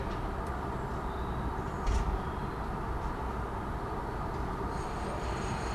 Heleny Junkiewicz, Warszawa, Poland - Targówek
East side of Warsaw. Recorded from the 10th floor flat.
soundDevices MixPre-6 + Audio Technica BP4025 stereo microphone.
16 April 2018